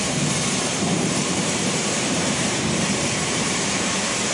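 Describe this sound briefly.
Audience applauding in a large hall as a dance number ends.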